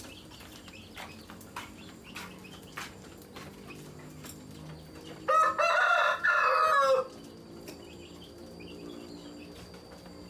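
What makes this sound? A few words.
rooster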